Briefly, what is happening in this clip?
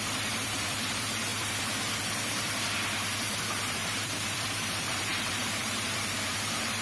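Supari (betel nut) cutting and processing machinery running: a steady, loud mechanical drone with a strong low hum and a constant rushing noise over it.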